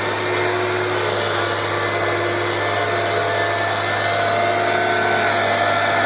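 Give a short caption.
Farm tractor's engine running under load, driving a mill that is grinding dry corn stover: a steady, loud machine drone with whining tones that waver slightly in pitch.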